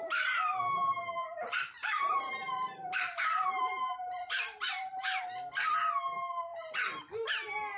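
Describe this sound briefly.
Two small dogs, an orange Pomeranian and a puppy, howling together.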